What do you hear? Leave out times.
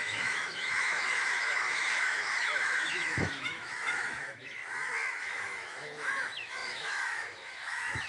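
A large flock of crows cawing, many calls overlapping into a continuous chorus.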